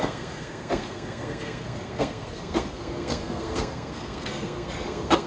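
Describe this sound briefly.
Yoro Railway electric train pulling along the platform, its wheels clicking over the rail joints under a steady rumble. The clicks come closer together and louder as it gathers speed.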